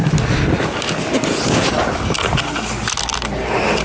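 Handling noise of a handheld camera being carried through the house: rustling and low thumps, with a few sharp clicks, the clearest about two and two and a half seconds in.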